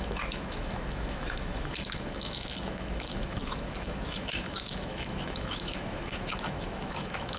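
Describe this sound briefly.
Close-miked chewing of grilled, browned mochi: soft, sticky mouth sounds with many small clicks and smacks, irregular throughout.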